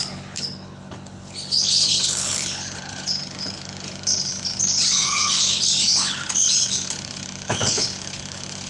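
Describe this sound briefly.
Small birds chirping in repeated high, twittering bursts, with a few sharp clicks and knocks in between.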